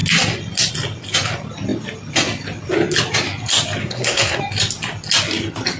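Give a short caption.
Eating by hand.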